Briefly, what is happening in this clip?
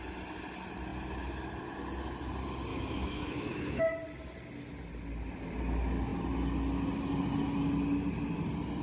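SA137 diesel multiple unit pulling out and coming closer, its engine and wheels growing steadily louder.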